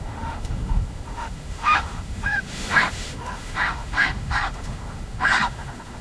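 Snow goose calls: a string of short, high, nasal yelps repeating every half second or so, over a low rumble of wind on the microphone.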